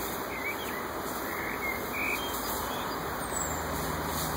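Small birds chirping briefly in short, scattered calls over a steady outdoor background hiss, with a low steady hum coming in near the end.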